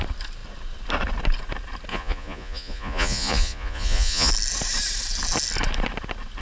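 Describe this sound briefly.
Fishing reel on a trolling rod clicking and ratcheting irregularly while a hooked salmon is played.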